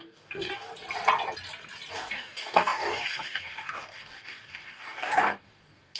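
Water poured from a plastic jug into a hot steel wok, a steady stream splashing into the pan. The pouring breaks off briefly about five and a half seconds in, then more splashing follows.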